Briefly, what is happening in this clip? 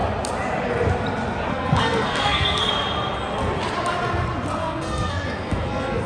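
Volleyball players' voices calling and talking, echoing in a large sports hall, with a few sharp thuds of the ball being hit or bounced on the court.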